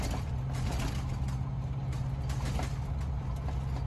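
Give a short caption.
Detroit Diesel 8V92 two-stroke V8 in a Kenworth K100E cab-over truck, running as the truck drives, heard from inside the cab.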